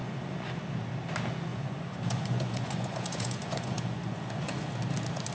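Typing on a computer keyboard: a couple of single clicks, then a quick run of key clicks from about one and a half seconds in, over a steady low hum.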